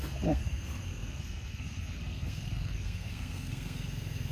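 A macaque gives one short, gruff call about half a second in, its pitch falling. Under it run a steady high hum and a low rumble.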